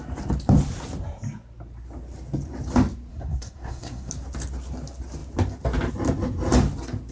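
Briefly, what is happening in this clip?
Knife cutting the packing tape on a large cardboard box, with scraping and rustling of cardboard and several sharp knocks as the box is handled.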